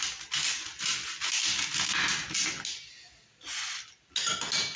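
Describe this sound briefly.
Wheel pizza cutter rolling through a baked pizza crust and scraping against the metal pizza pan, in a run of repeated strokes.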